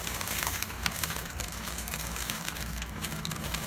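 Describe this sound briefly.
Scissors cutting along the edge of a plastic bubble mailer: small irregular snips and crinkling of the plastic, over a low steady hum.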